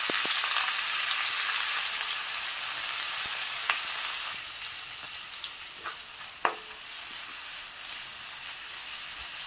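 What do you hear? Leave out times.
Sliced onions sizzling in hot mustard oil in an iron kadai.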